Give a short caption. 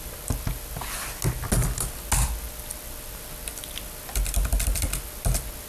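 Computer keyboard being typed on in irregular clusters of key clicks.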